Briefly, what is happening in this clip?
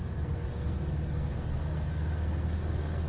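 Diesel engine of a 1997 Isuzu Cubic KC-LV380L city bus, heard from inside the cabin while under way.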